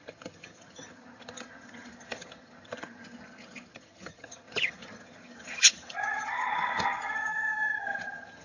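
Budgerigar sounds: scattered small clicks and scratches, a short falling chirp about four and a half seconds in, and a sharp click. Then comes a harsh, raspy call lasting about two seconds, the loudest sound here.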